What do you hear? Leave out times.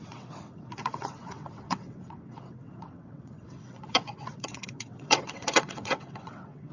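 Small access cover being fitted back onto the underside skid plate of an ATV, with its bolts and tools handled: scattered clicks and knocks, some in quick clusters, over a faint steady low hum.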